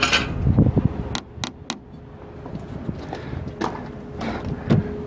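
Handling noise inside a car's cabin: rustling and bumps, then three sharp clicks in quick succession about one and a half seconds in, followed by scattered light knocks.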